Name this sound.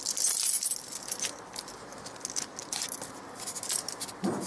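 gate bolt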